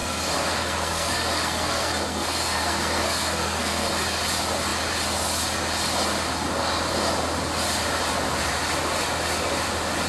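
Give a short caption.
Steady outdoor background noise: an even hiss over a constant low hum, with no distinct events.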